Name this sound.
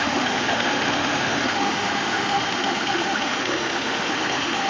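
car engine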